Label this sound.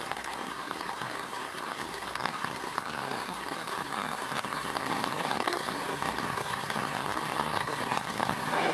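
rain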